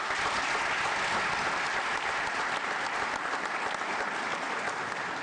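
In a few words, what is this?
audience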